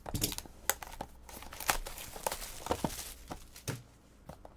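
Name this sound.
card pack wrapper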